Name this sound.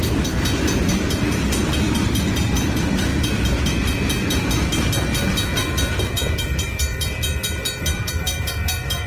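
train and crossing bell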